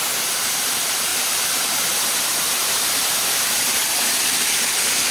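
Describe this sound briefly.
Small waterfall spilling in several thin streams over a rock face: a steady rush of falling water.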